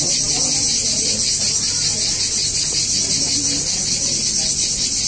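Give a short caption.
Steady, high-pitched chorus of insects chirring with a fast, fine pulse.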